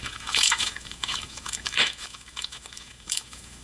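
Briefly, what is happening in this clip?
Clear slime packed with small beads being stretched and squeezed by hand, giving sticky crackles and clicks.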